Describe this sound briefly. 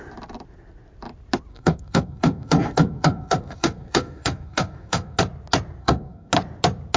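Claw hammer driving nails through aluminum fascia into the wood behind.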